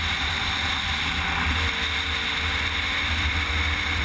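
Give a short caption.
Sportbike engine at speed on a race track, heard from an onboard camera under heavy wind rush.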